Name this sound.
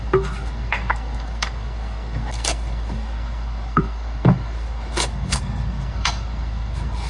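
household objects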